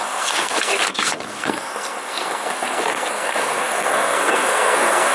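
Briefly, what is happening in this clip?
Camouflage hunting clothes being put on: fabric rustling and a zipper being worked.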